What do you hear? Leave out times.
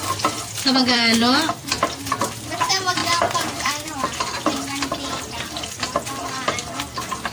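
Aromatics sizzling in hot oil in a pot while a spatula stirs and scrapes them, with many small clicks.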